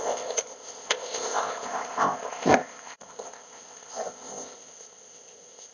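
Nylon strap webbing pulled through a buckle in several quick pulls, with a few sharp clicks, cinching down the strap that holds the boat frame to the inflatable tube. The loudest pulls come about two seconds in, and the sounds stop about four and a half seconds in.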